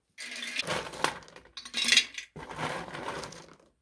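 Sugar-coated hard candies rattling and clinking against glass and the metal tin as a glass jar and a hand scoop through them, in about five short spells of a second or so with brief pauses between.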